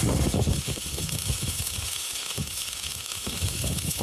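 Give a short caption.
Stick welding arc burning a 3/32 in. 7014 electrode run on DCEN: a steady crackling hiss, broken by louder irregular pops.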